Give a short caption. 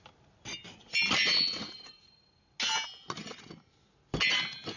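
Finned metal heat sinks clanking and clinking as they are handled, knocked together and set down while scrap is sorted by hand. The strikes come irregularly in clusters with short pauses between, many with a brief metallic ring.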